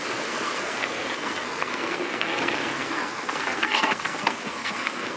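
Mountain bike rolling fast down a dry dirt trail: a steady rushing crunch of knobby tyres on dirt and gravel, with many small rattles and clicks from the bike.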